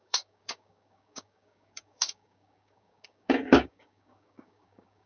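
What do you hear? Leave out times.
Red plastic housing of a Siemens washing-machine pressure switch being pried and snapped apart with needle-nose pliers: a run of sharp, irregular plastic clicks and cracks.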